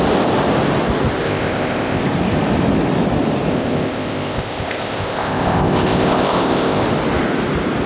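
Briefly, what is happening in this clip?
Gulf of Mexico surf washing on the shore, a steady rush that swells and eases in slow waves, with wind buffeting the microphone.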